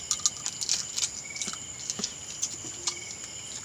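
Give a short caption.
Night insects, such as crickets, giving a steady high trill, with scattered light clicks and a few short high chirps.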